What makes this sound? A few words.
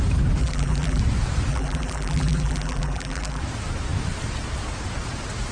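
thunderstorm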